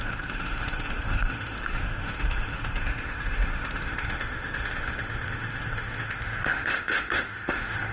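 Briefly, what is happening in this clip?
Gunfire in rapid bursts of sharp cracks.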